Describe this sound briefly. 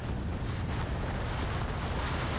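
Loud, steady rumble of wind and road noise from a car driving at speed, heaviest in the low end, with wind buffeting the microphone.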